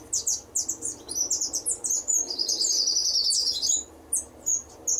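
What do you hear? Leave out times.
Caged jilguero finch singing in snatches: strings of short, high chirps.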